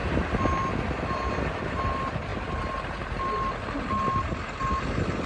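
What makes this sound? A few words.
backup alarm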